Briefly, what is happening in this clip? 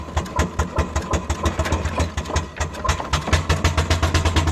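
Miniature steam traction engine running along on a concrete surface: a loud, rapid, even beat of mechanical clatter over a low hum.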